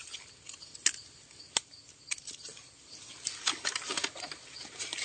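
Irregular small crackles and snaps of dry leaf litter and twigs on the forest floor, scattered at first and busier from about three and a half seconds in.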